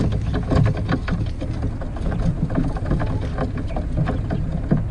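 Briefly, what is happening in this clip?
Young Jumbo Brown coturnix quail stepping and pecking on a wire-mesh cage floor: a continuous patter of light, irregular ticks and taps over a steady low rumble.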